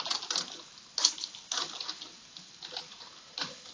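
Computer keyboard typing: a run of irregular keystroke clicks, some stronger than others.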